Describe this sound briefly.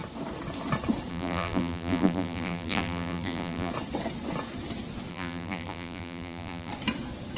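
A lemon being pressed and twisted on a hand citrus juicer, giving faint, irregular scraping and small clicks and knocks.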